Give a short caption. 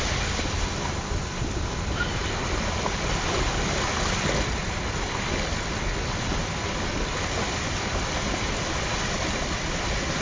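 Surf washing onto the beach with wind rumbling on the microphone.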